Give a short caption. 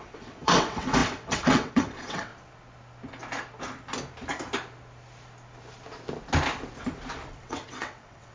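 Handling noise of small hard objects being picked up and set down on a table: a series of sharp clicks and clatters.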